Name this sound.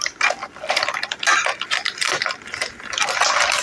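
plastic bag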